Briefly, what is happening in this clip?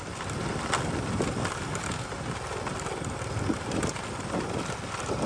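Wind rumbling on the microphone, with irregular knocks and taps scattered throughout.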